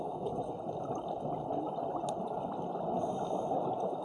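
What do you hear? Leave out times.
Underwater sound heard through a camera's housing: a steady muffled rush of water.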